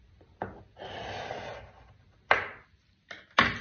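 A pencil drawing a line along a plastic ruler on pattern paper, one scratchy stroke of under a second, followed by a sharp knock and a quick run of clicks as the ruler and pencil are handled on the table.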